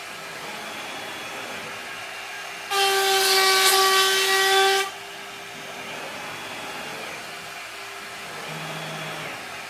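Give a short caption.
CNC router's 1.5 kW air-cooled spindle whining steadily at 24,000 RPM, with a 1/4-inch upcut spiral bit.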